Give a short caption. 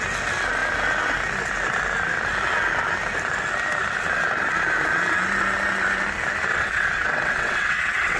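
Milwaukee 12-volt cordless chainsaw with a freshly hand-sharpened chain, cutting through a log with a steady high whine.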